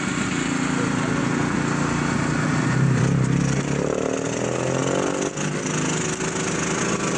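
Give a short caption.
Engine of a portable engine-driven welding plant running steadily with a low drone.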